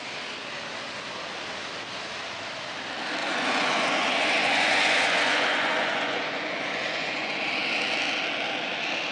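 Military jet aircraft flying low, its engine noise swelling about two and a half seconds in, loudest around the middle, then easing slightly.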